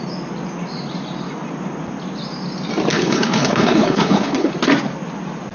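A crow's wings flapping close by for about two seconds as it takes off. A run of sharp clicks and knocks comes with the flapping, the loudest just before it ends. Small birds chirp faintly beforehand.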